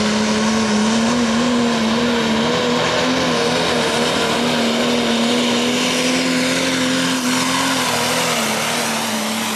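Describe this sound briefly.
Modified 4x4 pulling truck engine at full power. It runs with a rhythmic pulsing note.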